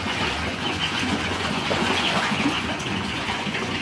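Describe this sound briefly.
Bathtub tap running steadily into a tub of shallow water, a continuous gushing splash, with ducklings peeping faintly now and then over it.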